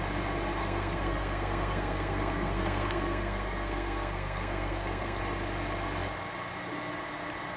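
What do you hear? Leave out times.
Lagun milling machine running steadily.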